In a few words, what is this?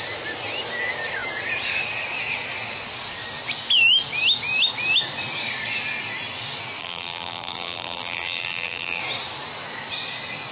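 bird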